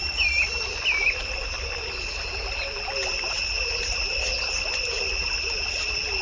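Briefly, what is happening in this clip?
Outdoor ambience of insects droning in a steady high-pitched whine.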